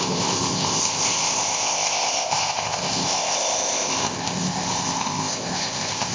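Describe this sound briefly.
Engines of several battered demolition derby cars revving up and down, their pitch rising and falling again and again over a steady din.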